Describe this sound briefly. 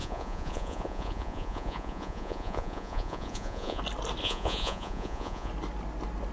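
Close-up eating sounds of spicy, sauce-coated sheep offal: wet, irregular bites, chewing and lip smacks, over a steady low hum.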